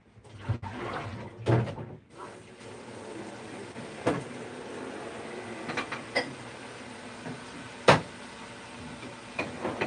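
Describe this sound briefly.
Kitchen tap running steadily into a sink while celery is rinsed, with a number of sharp knocks and clatters from things handled in the sink.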